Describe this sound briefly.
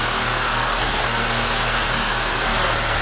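Corded power tool cutting through an old cast iron drain stack, running steadily without a break.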